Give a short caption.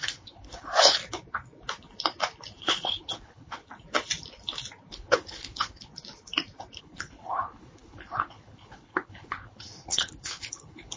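Close-miked eating sounds of Thai mini durian: wet chewing and biting of the soft flesh, with fingers pulling the pods apart and handling the paper wrappers, in many short irregular clicks and rustles.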